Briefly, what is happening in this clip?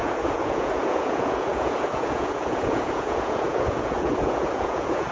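Steady wash of ocean surf, with wind buffeting the microphone in an uneven low rumble.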